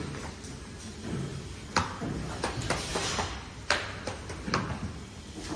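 Handling of a large sheet of projection-screen fabric on a worktable: sharp clicks and knocks, the loudest two about two and four seconds in, with a rustling swish of the sheet around three seconds in.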